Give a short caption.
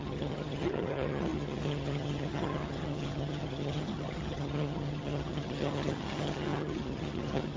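Low, steady rumble of a flybridge motor yacht's twin engines running at low speed as the boat is maneuvered slowly into a slip, with wind on the microphone.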